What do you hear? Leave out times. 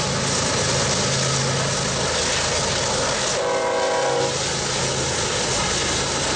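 Freight train diesel locomotive horn sounding four blasts, long, long, short, long, the standard grade-crossing pattern. Under the horn runs the steady low drone of the BNSF lead locomotives' diesel engines as the train passes close by.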